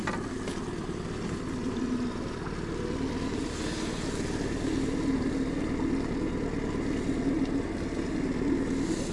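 Boat's outboard motor running steadily in the background, a low hum with a faint, slightly wavering tone.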